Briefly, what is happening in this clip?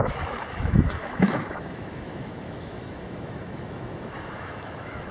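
Surf washing and wind on the microphone, the noise changing abruptly several times.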